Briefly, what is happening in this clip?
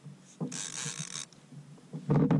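Abu Garcia 6500 baitcasting reel being cranked against a big catfish that is pulling hard, its gears and drag creaking and clicking.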